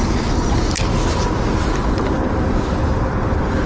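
Steady wind rumble buffeting the action camera's microphone, with one sharp click about a second in.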